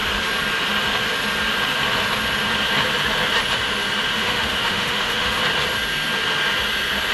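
Elegoo Centauri Carbon CoreXY 3D printer running a print: a steady whir of its fans and motion system, even in level throughout.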